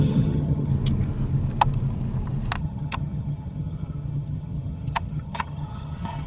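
Empty coal train's hopper cars rolling past and fading away, the low rumble of the wheels dying down steadily, with a few sharp clicks along the way.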